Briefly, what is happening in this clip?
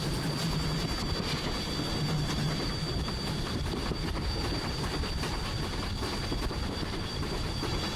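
Steam locomotive (1910 Swedish-built E2) running along the line: steady running noise and rail clatter, with a thin steady high whine.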